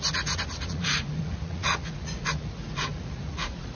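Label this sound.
marker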